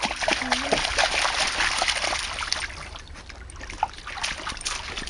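An Inuit dog wading in a shallow stream, its paws splashing and stirring the water, with a steady run of small splashes and trickles, busiest in the first half.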